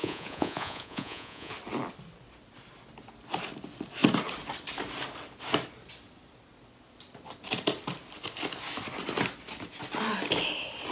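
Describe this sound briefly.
Cardboard shipping box being opened by hand: scattered taps, scrapes and tearing of packing tape and cardboard, with short quiet gaps between.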